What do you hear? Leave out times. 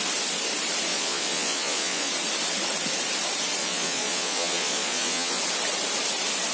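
Waterfall rushing steadily, an even unbroken noise of falling water.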